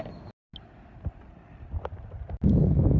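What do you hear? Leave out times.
Wind buffeting a phone's microphone, with faint clicks.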